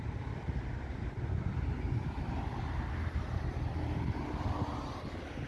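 Road noise of a moving vehicle heard from inside: a steady low rumble with an even hiss over it.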